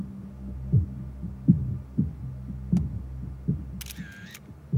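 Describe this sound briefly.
Suspense soundtrack.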